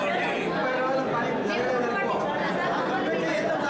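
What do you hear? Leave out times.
Several people talking at once, their voices overlapping in a steady, loud chatter.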